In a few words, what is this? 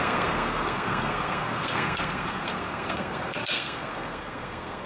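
ratchet wrench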